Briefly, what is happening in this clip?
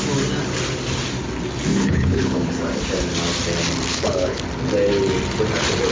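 Rustling handling noise from a phone carried while walking, over muffled voices in the background.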